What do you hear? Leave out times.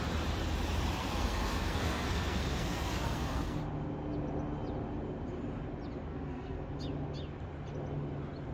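Outdoor vehicle and traffic noise.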